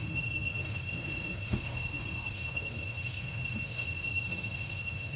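Steady high insect drone, like cicadas or crickets, holding one pitch throughout, over a low background rumble with faint distant voices.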